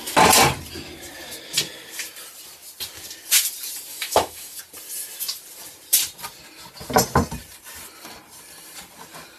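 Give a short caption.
Scattered knocks, clatter and scraping from a heavy reclaimed-wood plank and hand tools being handled on a workbench.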